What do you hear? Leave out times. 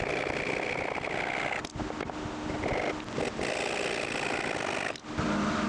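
Hand saw cutting through a wooden dowel in quick rasping strokes, with short pauses.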